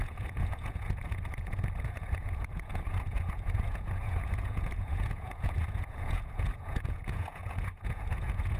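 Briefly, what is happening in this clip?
Onboard sound of a Team Associated SC10 4x4 radio-controlled short course truck racing over a dirt track, heard from a camera mounted on the truck. There is a loud, steady rumble and hiss from the tyres, drivetrain and rushing air, with no clear motor pitch standing out.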